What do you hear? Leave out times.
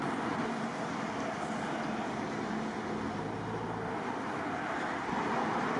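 Steady road traffic noise.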